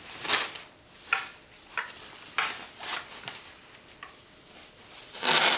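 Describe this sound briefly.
Clear plastic packing bag rustling and crinkling as it is handled: a few short crackles.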